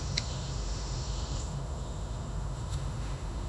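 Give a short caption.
Steady high-pitched insect chorus.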